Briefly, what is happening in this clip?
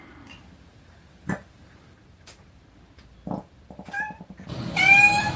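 A house cat meowing.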